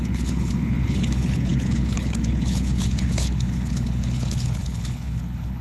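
Dry leaf litter crackling and rustling as a metal bar and a hand push through it, with scattered small clicks over a steady low rumble.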